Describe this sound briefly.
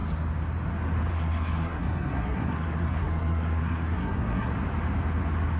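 Steady cabin noise inside an Airbus A320 airliner in flight.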